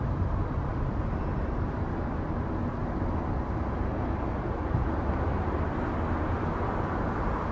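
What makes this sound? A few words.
thunder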